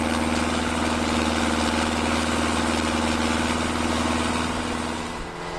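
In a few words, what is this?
engine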